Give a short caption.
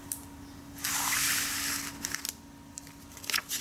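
Paper pages of a cassette deck's instruction manual being handled and turned, with rustling and crinkling and three louder swishes as a page turns over. A steady low hum runs underneath.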